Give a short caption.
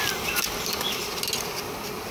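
A mass of honeybees buzzing in a steady hum. Sharp clicks and scrapes of a knife working at the bee-covered comb.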